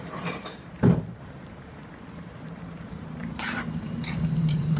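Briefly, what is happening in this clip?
A metal spoon clinking and scraping against a large aluminium cooking pan as the soup is scooped out to be tasted.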